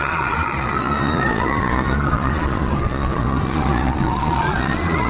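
Steady outdoor rumble and hiss, like wind and traffic on the microphone, with a few faint rising and falling high-pitched tones.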